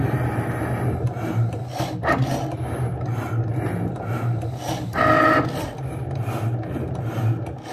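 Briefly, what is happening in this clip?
Cricut Maker 3 cutting machine cutting printed medium cardstock with its fine-point blade: its motors whir steadily under many small clicks, with about four short, louder higher-pitched whines as the carriage moves.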